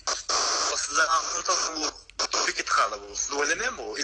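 Male speech over a phone line, with a stretch of hiss about half a second in.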